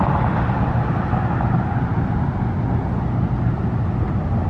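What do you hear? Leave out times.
Road traffic nearby.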